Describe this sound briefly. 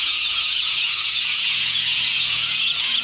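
A large flock of lorikeets screeching all at once, a dense, unbroken din of shrill calls: hundreds of birds settling into the trees for their evening roost.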